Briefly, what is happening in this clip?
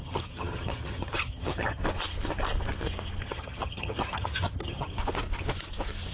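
Close-miked mukbang eating sounds: wet chewing, lip smacking and biting on sauce-soaked skewered food, many small clicks.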